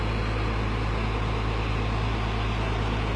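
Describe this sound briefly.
Ingersoll-Rand single-drum padfoot roller's diesel engine running steadily, a loud even drone with a strong low hum and no change in speed.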